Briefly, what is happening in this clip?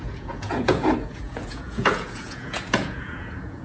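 Handling noise from a plastic motion-detector sensor being picked up and set down on a table: a few light knocks and rubs.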